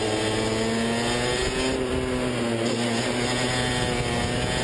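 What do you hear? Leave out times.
Rotax DD2 125cc two-stroke kart engine heard onboard at speed. Its pitch dips.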